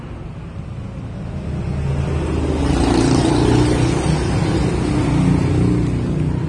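A motor vehicle's engine passing by, growing louder about one and a half seconds in and fading again near the end.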